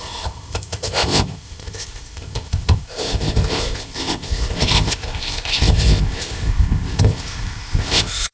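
Irregular scraping and rasping strokes of a hand tool trimming a piece so it sits flush, with a few sharp knocks among them; the sound cuts off suddenly near the end.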